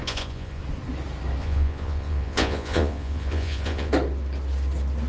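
Several short knocks and clatters, two close together early and four spread over the middle, over a steady low rumble that grows louder after a second or so.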